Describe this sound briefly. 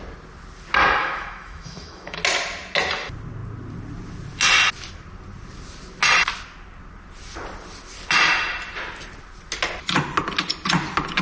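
Steel tools working on a Ford 7710 tractor's front wheel: sharp clanks, each ringing briefly, as a long breaker bar cracks the wheel nuts loose.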